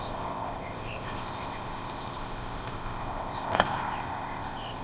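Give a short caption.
A steel wrench working the hub retaining nut of a small horizontal wind turbine: scattered sharp metal clicks and taps.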